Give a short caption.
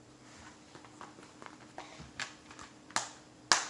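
Paper booklet and a clear plastic Blu-ray case being handled: soft rustling and a string of small plastic clicks.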